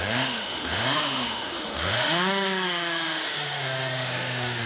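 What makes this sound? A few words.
chainsaw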